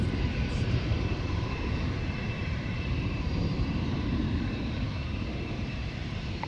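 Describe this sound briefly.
Airliner engines rumbling with a few steady higher tones, slowly fading as the aircraft moves away.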